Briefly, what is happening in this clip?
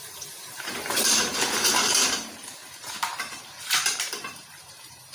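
Raw potato chunks tipped into a metal pot of fried masala.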